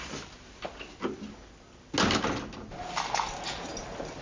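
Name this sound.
door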